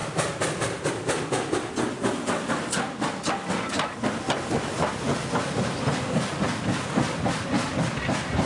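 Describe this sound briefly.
Coal-fired 2-8-0 steam locomotive working hard with a freight train.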